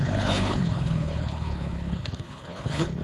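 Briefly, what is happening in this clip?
Motocross bike engines revving as the bikes ride the track, the pitch rising and falling as they accelerate and back off.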